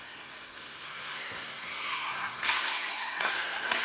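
Ice hockey rink during play: a hum of spectators' voices with a high shout about halfway through, then a loud hissing scrape, and two sharp knocks near the end.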